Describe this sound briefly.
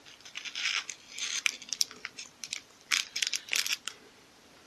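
Thin clear plastic bag crinkling and crackling as it is handled and a plastic drip tip is taken out of it.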